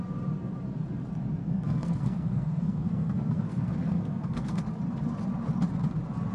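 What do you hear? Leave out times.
Ride-on miniature train running on a ground-level track, a steady low rumble of the ride.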